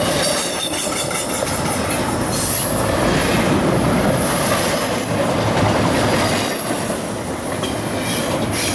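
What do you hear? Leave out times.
CSX double-stack intermodal train passing close by: steel wheels rolling and clattering over the rail, with high-pitched wheel squeal on the curve.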